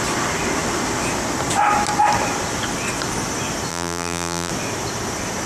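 A dog barking a few short times about two seconds in, over faint steady outdoor background noise.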